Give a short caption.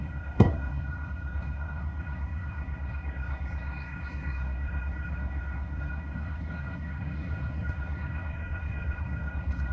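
Grade-crossing warning bell ringing steadily as a freight train approaches.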